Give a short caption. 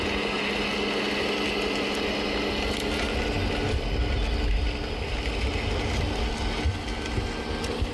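Radio-controlled Mercedes-Benz Actros tipper truck running over gravel.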